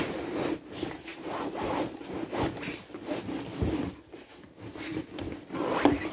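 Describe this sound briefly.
Irregular bursts of rustling and scraping handling noise, with a few sharp knocks, as items are packed into a wheeled laptop trolley bag.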